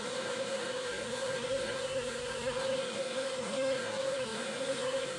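TIG welding arc from a Kemppi MinarcTig burning steadily on steel plate while a bead is run: an even hiss with a constant mid-pitched hum.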